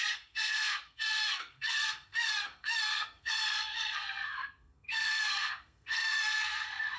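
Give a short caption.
Moluccan cockatoo calling loudly over and over.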